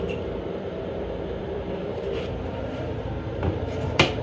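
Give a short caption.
Long Island Rail Road M7 electric railcar heard from inside its restroom: a steady hum with a constant tone, broken by irregular clusters of clanks and rattles.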